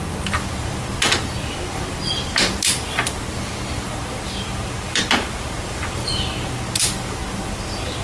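Sharp metallic clicks from a torque wrench and socket being pulled on cylinder-head bolts, about six of them, singly and in pairs, over a faint steady hum. The wrench is set so low in its range that it does not break cleanly at the torque value.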